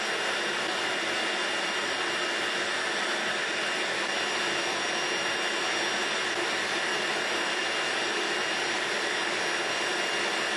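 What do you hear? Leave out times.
Propane foundry furnace burner running: a steady rushing noise with faint steady high tones in it.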